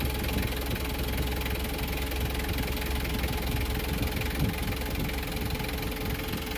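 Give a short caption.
Mitsubishi 4D56 2.5-litre four-cylinder diesel idling steadily on its first run after the fan clutch replacement.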